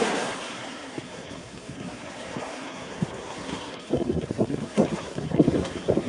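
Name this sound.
ocean waves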